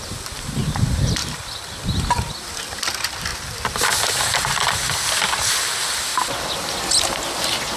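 Scattered light clicks and scrapes of a spoon against a bowl as thick red pepper paste is scooped and spread.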